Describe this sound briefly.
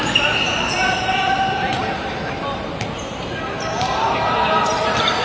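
Pickup basketball game on a hard court: a ball bouncing with scattered knocks of play, and players' voices calling out without clear words.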